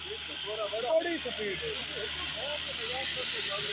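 YTO EMF604 60 hp tractor's diesel engine running steadily under load while pulling a rotary tiller through dry soil. A voice talks over it throughout.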